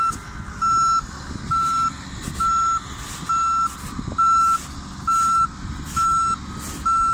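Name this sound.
backup alarm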